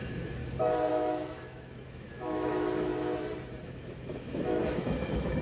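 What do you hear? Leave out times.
Coaster commuter train's horn sounding a series of long and short blasts as it approaches a grade crossing, over the crossing's steady warning bell.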